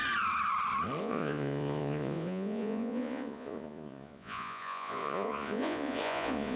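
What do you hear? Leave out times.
Rally car engine revving hard, its pitch rising and falling through gear changes.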